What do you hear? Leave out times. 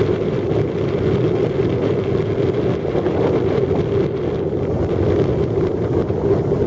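Outboard motor of a small motorboat running steadily under way, with wind buffeting the microphone.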